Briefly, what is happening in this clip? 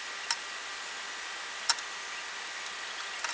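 Scattered small clicks and taps from hands handling wires and tools on a table, over a steady hiss.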